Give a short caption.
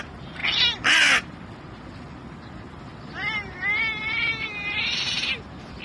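Hooded crow cawing.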